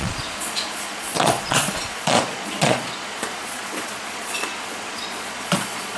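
A few sharp knocks, four of them close together between about one and two and a half seconds in and two more near the end, from a baby knocking and bumping against a plastic toy bin while playing.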